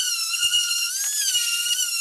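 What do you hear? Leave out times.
Electric random orbital sander with 240-grit paper sanding filled, primer-coated MDF: a high whine whose pitch dips and wavers as the sander is pressed and moved over the work.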